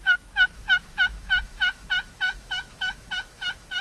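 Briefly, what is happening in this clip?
Turkey yelping.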